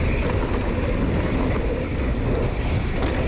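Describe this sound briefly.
Steady rush of wind buffeting the camera microphone, mixed with tyre and dirt noise, from a mountain bike being ridden along a dirt trail.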